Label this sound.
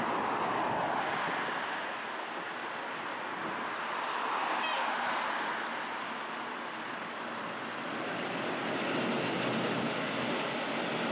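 fire engine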